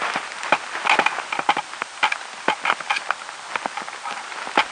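Footsteps through dry leaf litter and twigs: irregular crunches and crackles, the loudest a little after a second in and another near the end.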